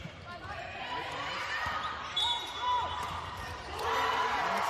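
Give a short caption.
Indoor volleyball rally in a large gym: players and spectators call out and shout over one another, with sharp thuds of the ball being passed, set and hit.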